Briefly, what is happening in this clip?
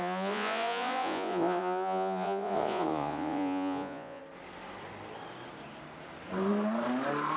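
Supercar engines accelerating hard.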